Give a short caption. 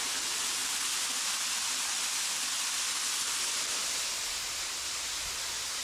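Courtyard fountain water splashing steadily.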